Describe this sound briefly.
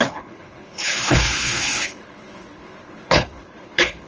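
Clicks and knocks of metal parts and fittings being handled while a pinball machine's backbox is taken apart.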